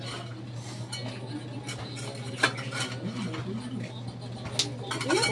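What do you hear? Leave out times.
Irregular sharp clinks and taps of hand tools working on stones and rubble on a dirt floor, over a steady low hum.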